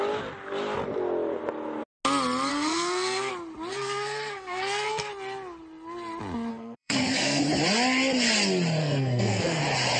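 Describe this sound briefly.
Supercar engines revving up and down in three short clips.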